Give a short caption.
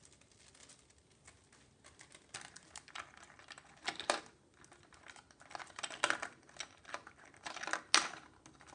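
Budgerigar picking plastic bottle caps out of a plastic tray and dropping them one after another: a run of irregular clicks and clatters of plastic knocking on plastic and on the cage's wire top.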